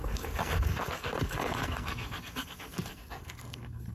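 Siberian husky panting in quick, rhythmic breaths, loudest in the first two seconds and fading after.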